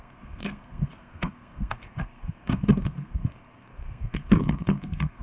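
Typing on a computer keyboard: irregular keystrokes that come in quick runs with short pauses between them, as a text entry is deleted and retyped.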